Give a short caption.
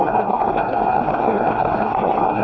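Underwater sound of a scuba diver's breathing through a regulator.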